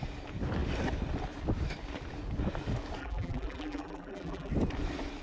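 Wind buffeting the microphone of an action camera on a mountain bike ridden along a dirt singletrack, over the rumble of knobby tyres on the dirt. Frequent short knocks and rattles come from the bike jolting over bumps.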